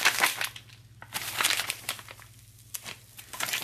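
Crinkling of a foil-laminate military ration pouch being gripped and folded by hand, in three bursts with a lull a little past halfway.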